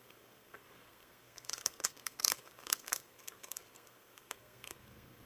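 Pet rat biting into a ridged potato chip: a quick flurry of sharp crunches begins a little under one and a half seconds in and lasts about two seconds, then two more single crunches come near the end.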